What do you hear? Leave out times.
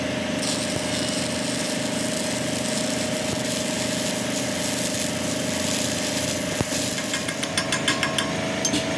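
A machine's motor running steadily in the background, a hum whose pitch shifts several times.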